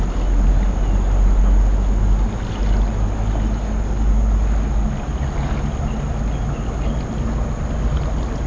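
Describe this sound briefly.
Wind noise on the microphone over moving water.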